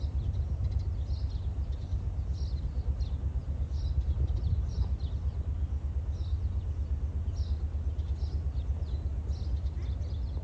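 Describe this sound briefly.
A narrowboat's diesel engine running at low revs with a steady throb.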